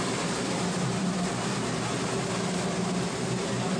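Boat's engine running steadily under way, a low even hum beneath a constant rush of wind and churning wake water.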